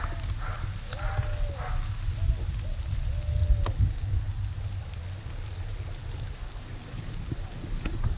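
Wind buffeting a handlebar-mounted GoPro's microphone while a mountain bike rolls over a dirt road, a steady low rumble with the bike knocking sharply over bumps, once about three and a half seconds in and again about seven and a half seconds in.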